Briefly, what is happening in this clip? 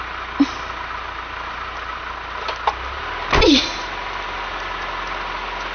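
Taxi door opening with a sharp latch click.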